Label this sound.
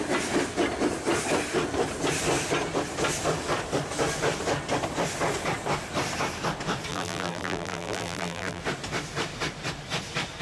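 steam locomotive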